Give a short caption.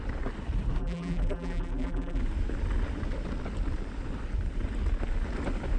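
Mountain bike tyres rolling fast over loose dirt and gravel, a continuous crunching hiss dotted with many small clicks and rattles from stones and the bike. A heavy low rumble from wind on the camera microphone runs underneath.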